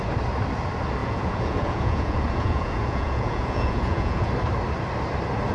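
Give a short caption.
Grain hopper wagons of a freight train rolling past close by, a steady rumble of steel wheels on the rails.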